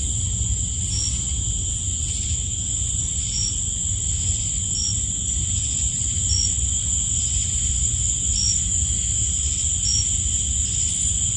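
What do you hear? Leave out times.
Evening insect chorus: a steady high-pitched trilling.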